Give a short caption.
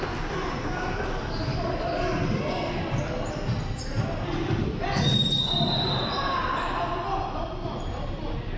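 A basketball bouncing on a hardwood gym floor, with indistinct shouting and chatter from players and spectators echoing in a large hall.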